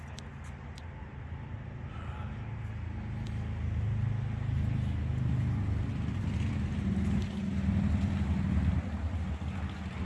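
Wind buffeting the phone's microphone: a loud, rough low rumble that swells stronger in the middle and eases near the end.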